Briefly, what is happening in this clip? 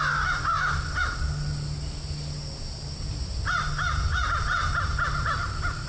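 Raspy, rapidly pulsing animal calls in five bouts.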